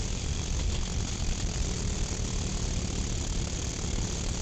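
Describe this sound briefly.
Small 6.5 hp single-cylinder four-stroke engine of an off-road racing buggy running hard and steady, heard on board, under a steady hiss.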